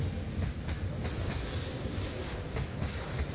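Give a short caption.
DF4DD diesel locomotive hauling a coal train past at close range, its engine running loudly.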